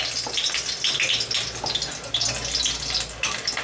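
A dried red chilli sizzling in hot mustard oil in an aluminium kadai, with many small irregular crackles and spits as it fries for the tempering.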